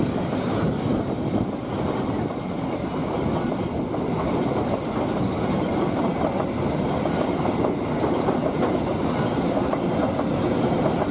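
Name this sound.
freight train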